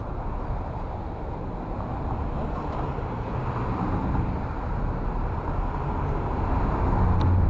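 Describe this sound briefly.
Outdoor street traffic noise.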